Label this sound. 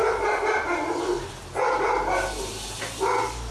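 dog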